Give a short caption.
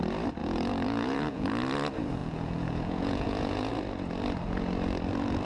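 Off-road quad's engine revving up and down again and again as it is ridden hard over a dirt track, heard from a helmet-mounted camera, with wind and track noise under it.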